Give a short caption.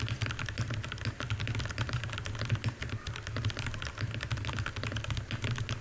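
Fast typing on a Varmilo Minilo 65% mechanical keyboard.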